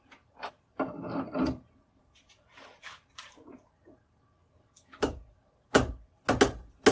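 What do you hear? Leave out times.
Socket ratchet wrench clicking in short runs as the nuts on the clamp bolts of a barrel-holding block are loosened.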